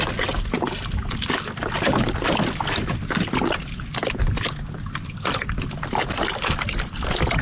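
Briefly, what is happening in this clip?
Small waves lapping and slapping irregularly against the wooden hull of a small outrigger boat, over a steady low rumble.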